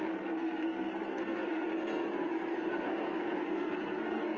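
Car engine and road noise heard inside the cabin while driving: a steady drone that holds level throughout.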